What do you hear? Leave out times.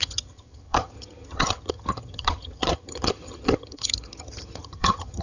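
Close-miked biting and chewing of dry white mineral chunks.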